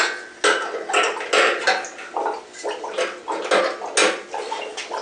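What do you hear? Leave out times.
Stainless steel fittings clinking and knocking on a fermenter lid as a blow-off cane and tri-clamp are refitted to the lid port.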